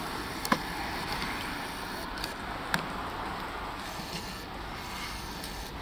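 Steady outdoor wind noise with two sharp clicks, the first just under half a second in and the second about two seconds later.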